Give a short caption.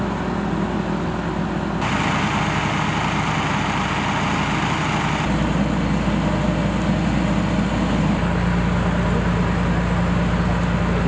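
Steady engine and traffic noise of a city street, its character changing abruptly several times.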